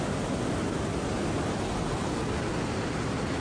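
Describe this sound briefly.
Fast mountain river rushing through whitewater rapids: a steady, unbroken rush of churning water, heaviest in the low range.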